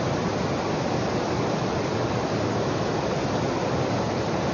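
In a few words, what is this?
waterfall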